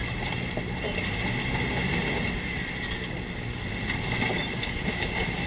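Jeep Wrangler's engine running at low revs as it crawls up a steep rocky slope, faint and steady.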